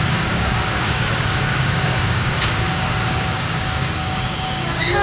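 KAI diesel locomotive's engine running with a steady low rumble as the locomotive rolls slowly forward. A brief higher tone sounds near the end.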